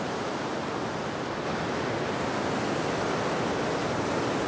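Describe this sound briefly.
Steady sound of sea surf and wind.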